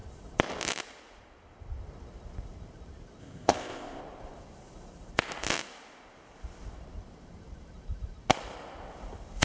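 Mega Ton Flying Fish 7-shot Roman candle firing. Each shot launches with a sharp pop, about every five seconds, and about a second and a half later a short crackling burst follows.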